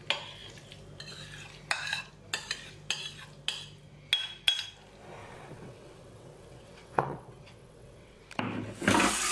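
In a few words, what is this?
spoon, water tap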